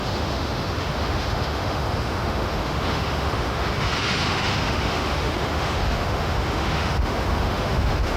Soundscapes > Nature
Windy stormy atmosphere
atmosphere, country, farmlife, field-recordings, stormy, windy, winter